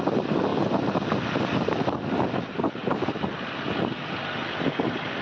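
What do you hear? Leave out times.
Wind buffeting the microphone at the open side window of a moving vehicle, over the vehicle's engine and road noise. The loudness rises and falls unevenly throughout.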